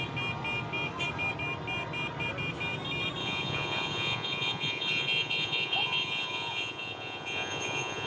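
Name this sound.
car horn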